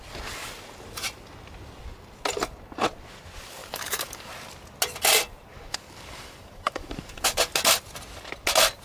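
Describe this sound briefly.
Clear plastic lid and cook pot being handled: a string of clicks and clacks, some ringing briefly.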